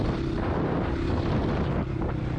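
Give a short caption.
Crossfire Cross X 250 SE dirt bike's engine running on the road, its revs climbing and dropping several times as it accelerates and changes gear, over steady wind noise on the handlebar-mounted camera.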